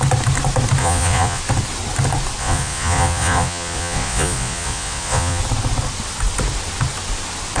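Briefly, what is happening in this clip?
Typing on a computer keyboard: a run of quiet, irregular key clicks.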